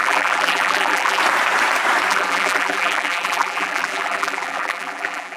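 Audience applauding, a dense steady clapping that fades out toward the end.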